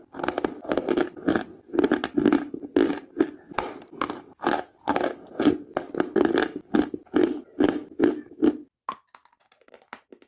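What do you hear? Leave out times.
Close-up chewing of white chalk.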